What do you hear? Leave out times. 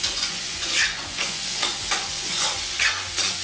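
Metal spatula scraping and stirring potatoes and cauliflower in a metal kadhai, with the curry frying underneath.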